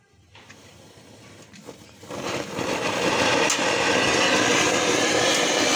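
Anar (flower-pot fountain firework) erupting into a loud, steady hissing spray of sparks about two and a half seconds in, with scattered sharp crackles, after a quiet start while the fuse burns.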